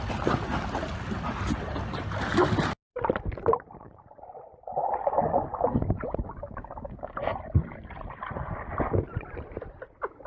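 Water splashing and churning as many dogs swim in a pool. After a sudden cut about three seconds in, muffled gurgling and scattered splashes as a dog swims under water and breaks the surface.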